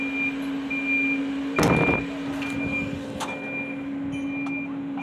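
Vehicle reversing alarm beeping about once a second over a steady engine hum, with a loud clatter about two seconds in.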